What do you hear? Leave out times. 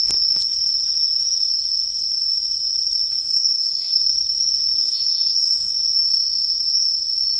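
Night-singing crickets: a continuous high-pitched trill that holds steady throughout. Occasional soft clicks and rustles come through over it.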